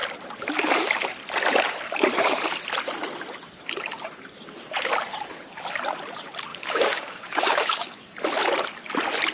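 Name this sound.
water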